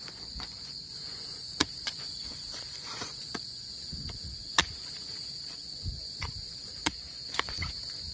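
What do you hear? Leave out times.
A steady high chirring of crickets and other night insects.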